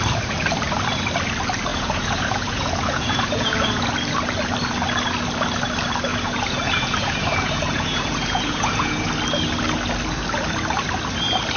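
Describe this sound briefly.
Shallow river water trickling and babbling over stones, steady throughout, with a continuous high-pitched insect buzz.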